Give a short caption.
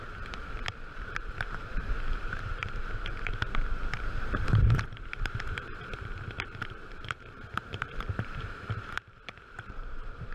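Whitewater rapids rushing and splashing around a kayak, with spray spattering onto the camera in many sharp ticks.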